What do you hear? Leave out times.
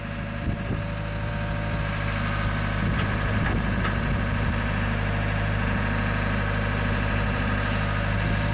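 Compact tracked excavator's diesel engine running steadily, its tone shifting a few times as the machine works and moves. A couple of sharp knocks stand out along the way.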